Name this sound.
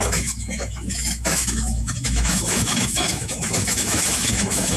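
drive belt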